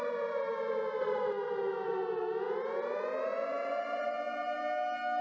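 Outdoor tornado warning siren sounding a loud, multi-tone wail. Its pitch sinks to a low point about two and a half seconds in, then climbs back up and holds steady.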